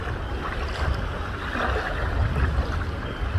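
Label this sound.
waves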